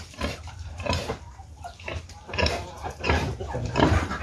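Domestic pig grunting, a few short grunts spread through the moment.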